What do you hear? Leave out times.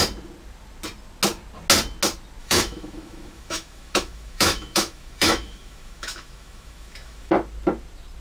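Hammer blows on a steel tool held against sheet steel clamped in a bench vise.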